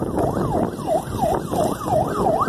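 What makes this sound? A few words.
siren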